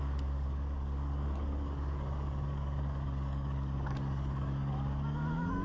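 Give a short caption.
Light aircraft engine running steadily.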